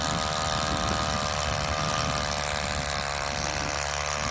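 Gas-powered ice auger engine running at a steady speed as it bores a hole through lake ice.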